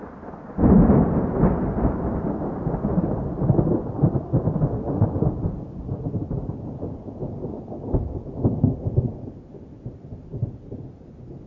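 A peal of thunder: a sharp crack about half a second in, then a long rolling rumble that slowly fades.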